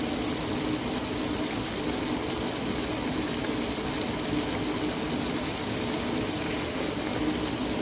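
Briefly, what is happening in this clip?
Brown gravy with onions and hamburger steaks simmering in a skillet: a steady bubbling sizzle.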